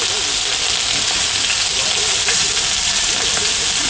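Slices of pork belly sizzling steadily on a grill pan over a gas camp stove, with a few faint light clicks.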